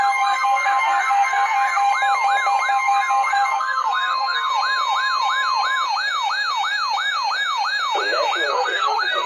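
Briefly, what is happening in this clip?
Weather alert radios sounding for a Severe Thunderstorm Warning.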